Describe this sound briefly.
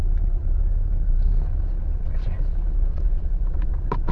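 Car cabin noise while driving.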